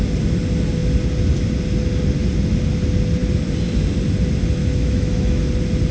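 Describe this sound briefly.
Cabin noise inside a Boeing 737-800 on its landing approach: the CFM56 turbofan engines running steadily over a deep rush of airflow, with a steady hum held throughout.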